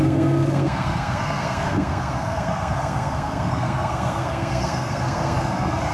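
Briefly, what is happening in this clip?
Claas Lexion 660 combine harvesters running while harvesting grain.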